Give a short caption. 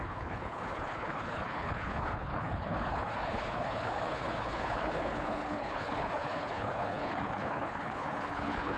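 Road traffic.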